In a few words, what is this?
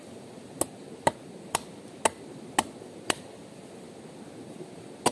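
chopping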